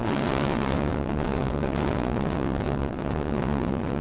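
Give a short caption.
Explosive demolition of the Supertech twin concrete high-rise towers: a sudden, very loud crackling blast runs straight on into the rumble of the collapse.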